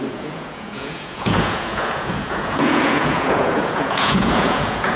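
Table tennis rally: the ball clicks sharply off rubber-faced bats and the table about every second, the loudest hit about three seconds in, each click echoing briefly in a large sports hall.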